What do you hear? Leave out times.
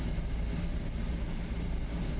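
Steady cabin noise in a Boeing 777-300 with Rolls-Royce Trent engines: a loud, even low rumble of engines and airflow with a faint steady whine above it.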